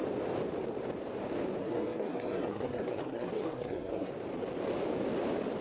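Steady wind noise rushing over the microphone of a camera riding on a moving bicycle.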